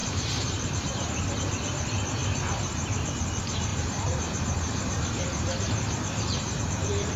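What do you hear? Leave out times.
Crickets chirring steadily at a high pitch over a low background rumble that grows slightly louder.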